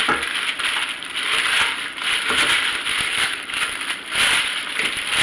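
Thin clear plastic bag crinkling and rustling as hands open it out and press it into a stainless steel bowl, a continuous crackle that swells and eases with the handling.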